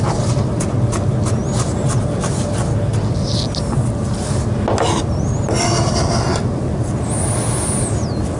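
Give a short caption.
Chef's knife chopping and mincing garlic on a wooden cutting board: many light, quick knocks of the blade on the board, with a few louder knocks, over a steady low hum.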